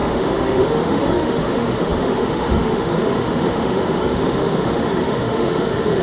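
Steady rushing noise of rain, heard from inside a car along with the hum of its running engine and fan.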